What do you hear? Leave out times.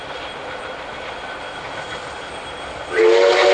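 Baldwin-built 59 class steam locomotive 5917 approaching, its rumble growing louder.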